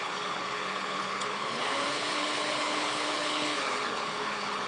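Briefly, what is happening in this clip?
Bosch BBH214 cordless stick vacuum's motor switched on with a click and running with a steady whine.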